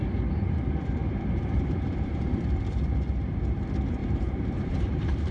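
Airbus A320 cabin on the runway: loud, steady low rumble of the wheels and engines as the airliner rolls along, with a short crackle just after the start.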